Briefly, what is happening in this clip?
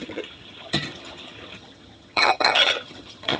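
Pots, glass jars and utensils clinking and knocking during home canning, with a rooster crowing now and then.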